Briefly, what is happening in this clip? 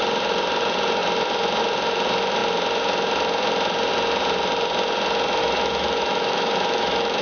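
Chinon SP 330 Super 8 sound projector running, its motor, cooling fan and film transport making a steady whir with a fast, even clatter.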